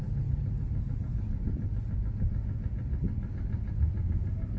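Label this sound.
engine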